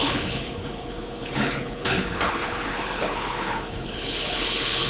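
1995 Haas VF-3 CNC mill between cuts: the hiss of its flood coolant spray and cutting stops near the start. For about four seconds only the machine's steady hum is heard, with a few short clicks and knocks. Then the steady hiss starts again.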